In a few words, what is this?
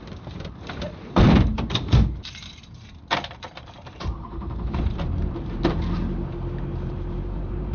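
truck engine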